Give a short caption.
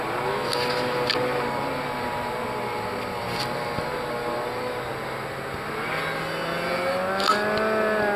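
Several snowmobile engines running and revving, pitch rising and holding as the sleds accelerate.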